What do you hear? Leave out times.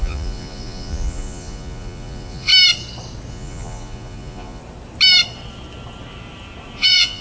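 Blue jays giving three short, harsh jay calls.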